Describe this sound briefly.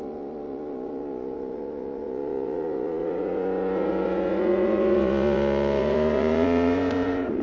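Aprilia Tuono V4 Factory's V4 engine under way through an Arrow GP2 exhaust with the dB killer removed.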